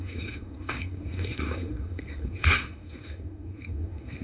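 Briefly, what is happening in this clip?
Coleslaw being mixed in a glass bowl: a utensil turns shredded cabbage and carrot through mayonnaise with moist crunching and scraping, and sharp knocks against the bowl.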